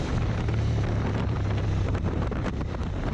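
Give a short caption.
Suzuki V-Strom 1000's V-twin engine pulling a motorcycle through bends, its pitch rising and falling several times with the throttle, under heavy wind noise on the camera microphone.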